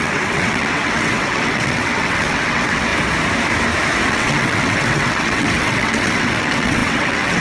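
Kids' amusement train ride running along its circular steel track: a steady running noise that stays even throughout.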